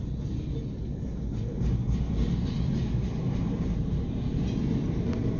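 Freight train cars rolling past, heard from inside a car: a steady low rumble of wheels on rails, with a few faint clicks in the second half.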